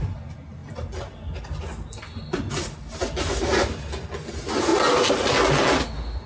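Polystyrene foam packing block being handled and set down on a table, making rubbing and scraping noises. The loudest scraping comes for about a second near the end, after a quieter stretch of rubbing in the middle.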